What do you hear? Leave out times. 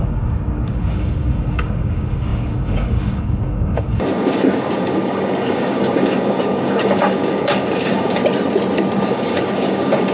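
Steady room hum of a quiet study room, with scattered light taps and clicks from handling a tablet and study sheets on the desk.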